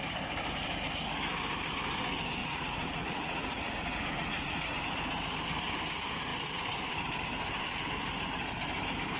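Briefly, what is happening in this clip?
Massey Ferguson 240 tractor's three-cylinder diesel engine running steadily under load through a straight vertical exhaust, together with its front-mounted reaper cutting standing wheat.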